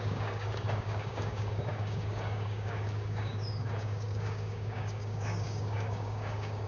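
Hoofbeats of a reining mare being ridden: a regular clip-clop of about two to three footfalls a second, over a steady low hum.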